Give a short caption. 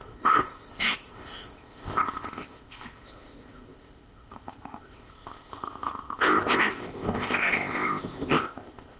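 Chihuahua growling as it attacks a person's hand.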